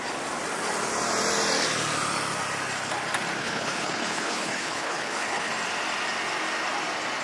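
A car passing close by on a street, loudest about one and a half seconds in, over steady street noise. There is one sharp tick about three seconds in.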